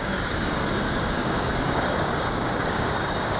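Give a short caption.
Brushless electric motor of a Dynam Hawk Sky RC plane whining.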